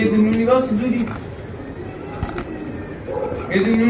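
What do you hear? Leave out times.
Crickets chirping in a steady, fast-pulsing high trill.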